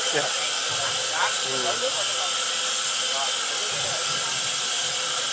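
Electric soybean grinder running steadily, a constant whirring hiss as it grinds soybeans into soy milk.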